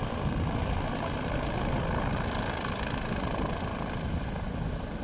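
Helicopter hovering close by, its rotors and engine a steady, noisy rumble.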